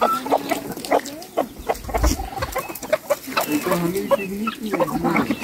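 Domestic chickens clucking in a low, wavering chatter, with scattered short clicks and a few brief high whistled notes near the start.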